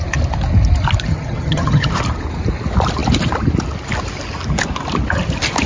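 Splashing in shallow water as gloved hands grab and lift silver pomfret, with many short, sharp splashes and slaps scattered throughout. A low wind rumble on the microphone runs underneath.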